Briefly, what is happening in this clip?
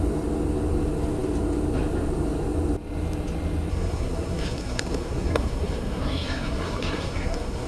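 Inside an SGP E1 tram under way: the steady rumble of wheels on rail and running gear, with a constant low hum.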